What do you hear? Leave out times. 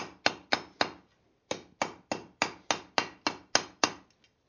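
Hand hammer striking a hot steel strap on an anvil to roll up a hinge eye and size it around a pin.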